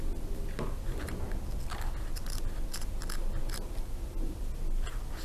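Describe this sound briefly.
Scissors cutting through the canvas of a diamond painting, a run of short snips along its edge.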